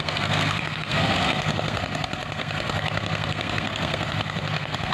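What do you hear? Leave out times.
Diesel engines of two tractors, a Swaraj 744 and an Eicher 242, running hard under load while chained together and pulling against each other. The engine note shifts up and down several times as the throttles change.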